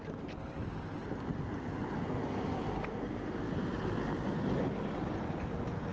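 A column of military trucks and armoured vehicles driving past: a steady mix of engine and road noise that grows slightly louder.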